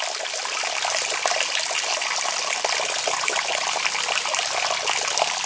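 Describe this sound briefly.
Steady trickling and splashing of running water into a garden pond, shifting slightly in level a few times.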